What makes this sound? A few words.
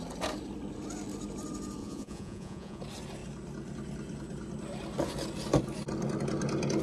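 RC car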